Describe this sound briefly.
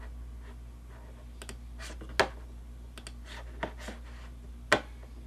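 Room tone with a steady low hum, broken by scattered light clicks and taps from a computer keyboard and desk.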